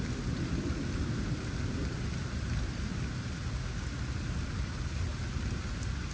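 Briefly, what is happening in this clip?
Steady rain falling.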